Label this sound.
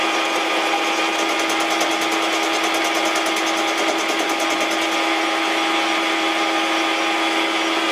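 metal lathe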